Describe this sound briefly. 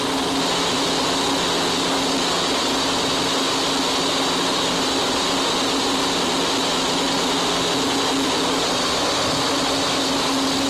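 Harsh noise wall: a loud, dense, unchanging mass of distorted static that fills every pitch, with a steady low hum and a steady high band running through it.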